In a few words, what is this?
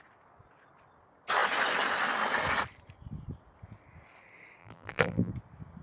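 water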